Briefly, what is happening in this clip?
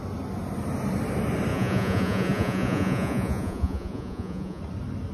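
Pink noise from a Martin Logan Motion FX surround speaker, driven through in-wall speaker cable by a Whirlwind Cab Driver battery-powered speaker tester.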